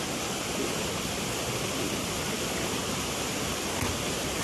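Steady rush of a small waterfall pouring into a pool. Two sharp taps come near the end.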